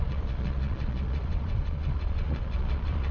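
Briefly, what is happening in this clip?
Loud, steady wind rumble on the camera microphone of a Stromer ST2 speed e-bike riding at about 45 km/h, with a few short knocks scattered through.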